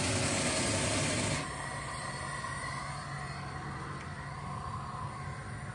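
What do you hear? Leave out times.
Steam blower of a fire-tube boiler hissing loudly as its blower ring drives a jet up the stack to pull air through the fire.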